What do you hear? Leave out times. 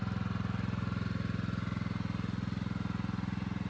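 Power washer's small engine running steadily.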